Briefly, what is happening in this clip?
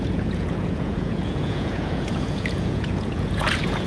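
Wind rumbling on the microphone over shallow sea water.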